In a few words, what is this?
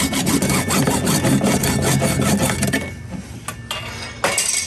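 hand saw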